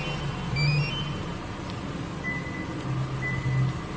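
Toyota Venza engine idling steadily after a remote start, with three short high beeps in the second half.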